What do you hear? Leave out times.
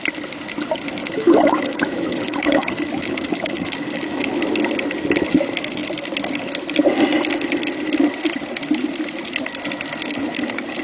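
Underwater sound picked up by a camera submerged over a coral reef: a steady wash of water with a constant crackle of faint clicks and a faint steady high tone.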